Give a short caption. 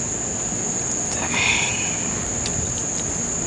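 Night insect chorus, a continuous high-pitched drone, under low rumbling handling noise from the hands and landing net close to the microphone.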